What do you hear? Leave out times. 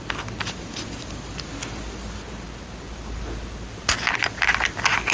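Small, sharp plastic clicks and taps from cosmetic containers being handled: a few scattered clicks early on.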